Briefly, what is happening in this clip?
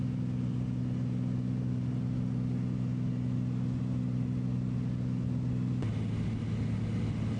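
Drone's motors and propellers humming steadily with a low buzzing tone.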